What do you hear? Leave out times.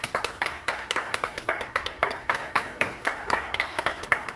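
Applause from a small audience, clapping hands.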